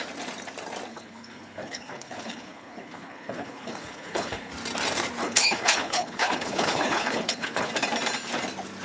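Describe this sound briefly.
Indeco hydraulic hammer on an excavator breaking rock.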